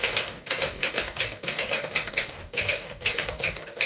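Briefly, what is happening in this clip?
1951 Smith-Corona 5S Silent portable typewriter being typed on: a rapid clatter of keystrokes, with a few short breaks in the typing.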